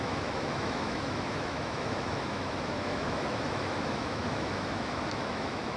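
Steady rush of wind and choppy river water heard from the open deck of a river cruise ship.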